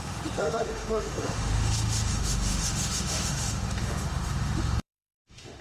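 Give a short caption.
Wrenches and metal brake-booster parts clinking, scraping and being set down on a concrete floor during a strip-down, over a steady low rumble.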